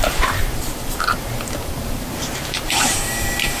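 A few light handling clicks and knocks, then, about three seconds in, a small battery-powered portable shower pump switches on with a faint, steady electric whine.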